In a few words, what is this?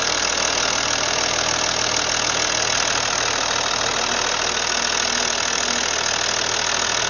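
diesel engine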